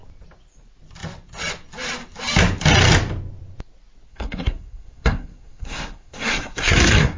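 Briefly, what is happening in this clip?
Makita cordless impact driver driving the bolts of a sunroof's compression clamp frame into place, in a series of short bursts with brief pauses between them.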